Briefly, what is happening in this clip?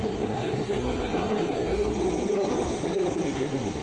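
Cabin noise inside a moving commuter train.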